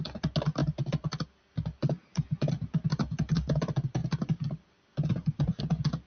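Typing on a computer keyboard: quick runs of clicking keystrokes, broken by two short pauses, about one and a half seconds in and about four and a half seconds in.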